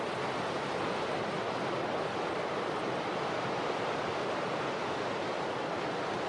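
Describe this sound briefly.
Heavy surf: huge waves breaking against rocky cliffs, a steady, unbroken rush of crashing water and spray.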